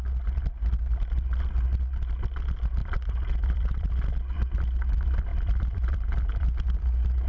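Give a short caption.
Wind buffeting the camera microphone on a mountain bike descending a dirt and gravel downhill trail at speed, mixed with tyre noise and the rattle of the bike.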